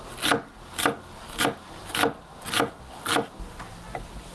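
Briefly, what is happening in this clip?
Large knife chopping a sweet bell pepper on a wooden cutting board.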